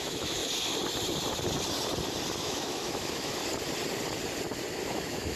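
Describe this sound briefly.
Steady outdoor background noise of wind and distant sea surf, with soft hissy swells now and then.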